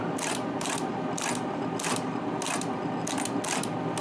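1953 IBM Model A electric typewriter being typed on, about a dozen sharp key-and-typebar clacks at uneven intervals. Each stroke steps the carriage along one space, with the motor running steadily underneath.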